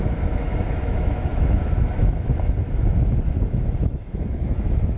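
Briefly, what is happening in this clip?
Motorcycle engine running as the bike rides along.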